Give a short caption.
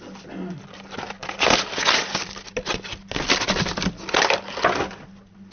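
Trading card pack wrappers being torn open and crinkled, in irregular rustling bursts with a few sharp snaps over a low steady hum.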